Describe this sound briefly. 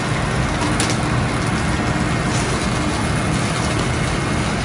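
Steady rushing noise of a commercial kitchen's gas wok range and ventilation, with a low hum underneath.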